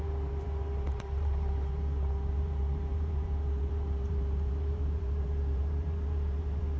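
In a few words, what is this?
truck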